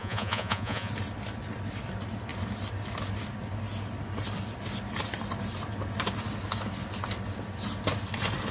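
Paper banknotes rustling and flicking softly as a stack of bills is counted by hand, over a faint steady low hum.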